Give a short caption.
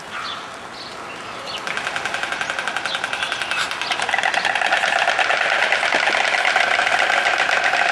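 White stork bill-clattering.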